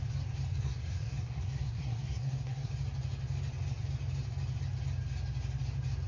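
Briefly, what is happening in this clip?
Carbureted engine of a Chevy Nova, fitted with a new Quick Fuel Brawler carburetor, idling steadily while it warms up after its first start in a long time. The ignition timing is not yet set.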